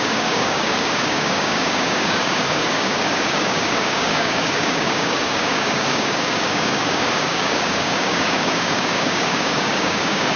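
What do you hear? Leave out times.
Small waterfall cascades in a rocky gorge stream, water rushing steadily and evenly over the rock ledges.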